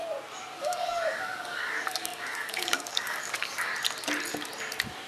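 Crows cawing several times, mostly in the first second or so, over wet squelching and ticking from hands mashing bael pulp with water.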